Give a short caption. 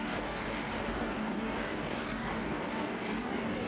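Class 47 diesel locomotive running as it hauls a train of Pullman coaches past.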